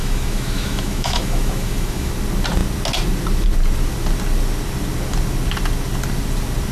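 A few separate computer keystrokes and mouse clicks, about four or five short sharp clicks spread apart, over a steady low electrical hum.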